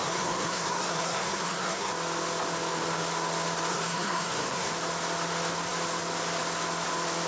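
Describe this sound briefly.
Motorboat engine running at a steady cruising speed, its even drone holding one pitch over the rush of water and wind past the hull.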